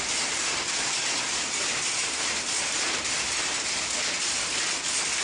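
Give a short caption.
Several power looms running together in a silk weaving shed, giving a loud, dense, steady mechanical clatter with no break.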